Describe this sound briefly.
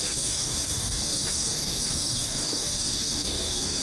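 Steady high-pitched insect drone, with a low rumble underneath.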